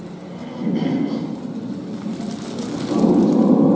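Audience applauding in a reverberant church, mixed with crowd murmur. It swells about a second in and grows loudest near the end.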